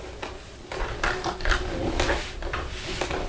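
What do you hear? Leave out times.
Rustling and clicking of a Comfyer Swift cordless spin mop's plastic body and handle being handled and moved.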